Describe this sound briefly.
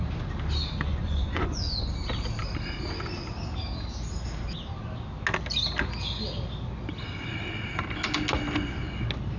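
Scattered sharp metallic clicks and clinks of hand tools working on a scooter's CVT: a socket and torque wrench on the variator nut, held by a clutch holder tool.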